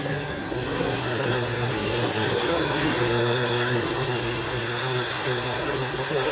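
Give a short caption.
A pack of dirt late model race cars running at speed, their V8 engines droning together.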